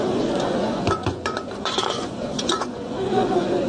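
A quick run of about six sharp clinks of small hard objects on a tabletop, some ringing briefly, heard over the voices of a busy room.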